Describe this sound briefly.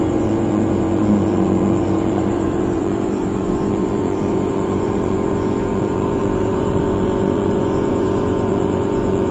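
Aquarium pump humming steadily: a low, even mechanical hum that holds one pitch.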